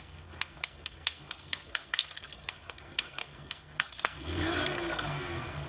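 Small hammer tapping repeatedly on slabs of roasted multani mitti (fuller's earth clay), sharp clicks about four a second. About four seconds in, the tapping stops and a louder dry crunching follows as the clay layers are pulled apart by hand.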